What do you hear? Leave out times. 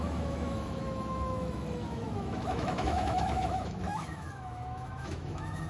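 Autocar ACX rear-loader garbage truck's engine running with its hydraulics, a low rumble under whining tones that slide slowly in pitch, as the gripper cart tipper raises a trash cart toward the hopper.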